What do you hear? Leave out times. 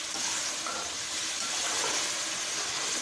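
Mash daal (urad lentils) sizzling in hot oil and freshly added boiling water while a metal slotted spatula stirs it round the pot, with a few sharp clicks of the spatula against the metal.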